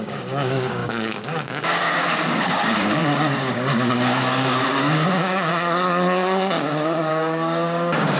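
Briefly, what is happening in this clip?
Škoda Fabia rally car's turbocharged four-cylinder engine revving hard up through the gears, its pitch climbing and dropping sharply at each shift, over several passes joined by cuts, with some tyre squeal in the corners.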